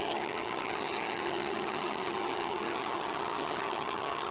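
Garden-scale model train running along its outdoor track: a steady mechanical running noise of motor and wheels.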